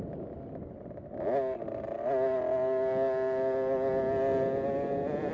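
KTM 50 SX minibike's 50cc two-stroke single revving, heard from the bike itself: lighter throttle at first, then climbing in pitch about one and a half seconds in and held at high, steady revs.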